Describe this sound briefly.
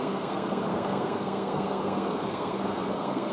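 E5 series Shinkansen train rolling slowly alongside the platform and braking to a stop.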